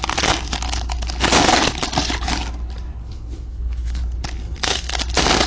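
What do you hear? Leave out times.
Foil wrapper of a trading-card pack torn open and crinkled by gloved hands, in three bursts of rustling.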